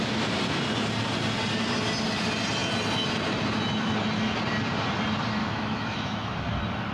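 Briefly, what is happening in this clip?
Auto-rack freight cars rolling past on the rails, a steady rolling noise of steel wheels on track.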